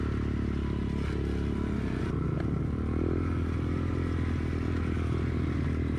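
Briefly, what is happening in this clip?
SSR 110 pit bike being ridden, its small single-cylinder four-stroke engine running at a steady note.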